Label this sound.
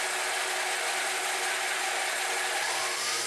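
bandsaw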